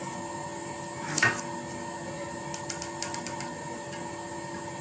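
Light taps and clicks from a felt-tip marker drawing on paper over a glass-topped table, with one sharper knock about one and a half seconds in and a quick run of small clicks a little later, over a steady room hum.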